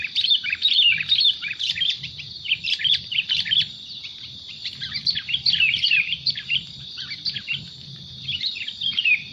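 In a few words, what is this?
bulbul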